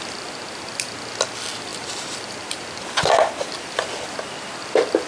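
Handling noise from a small wooden display frame turned in hands wearing metal rings: scattered light clicks and taps, a cluster of louder knocks about three seconds in, and a few more knocks near the end.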